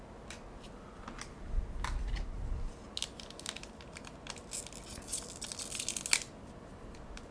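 Foil trading-card booster pack being torn open and crinkled, with light clicks of cards and wrapper being handled. A dull bump comes about one and a half seconds in, and the loud tearing comes near the middle, lasting over a second.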